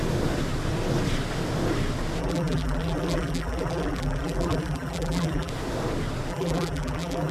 Recorded on a windy day at the wind turbine up at Vårdkasen in Härnösand. The recording was made with two omnidirectional microphones